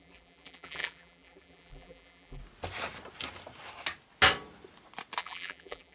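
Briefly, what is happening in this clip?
An egg being cracked into a plastic mixing bowl: short crackles and clicks of eggshell breaking and being pulled apart.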